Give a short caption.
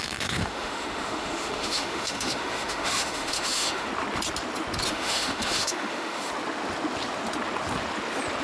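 Steady rushing of a river.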